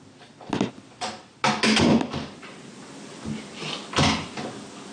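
An interior door being handled and shut. A pair of sharp latch clicks comes just under a second in, then a short cluster of knocks and rubbing around two seconds, and one more knock about four seconds in.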